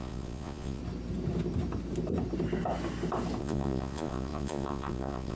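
Scattered light clicks and taps of hands handling a sheathed electrical cable against plastic water pipes and a wooden wall, over a steady low hum.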